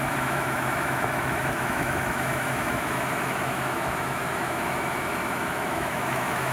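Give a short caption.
Nissan 300ZX Twin Turbo's VG30DETT twin-turbo V6 idling steadily, heard close over the open engine bay.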